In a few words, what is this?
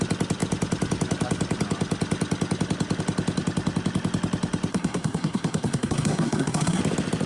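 scooter engine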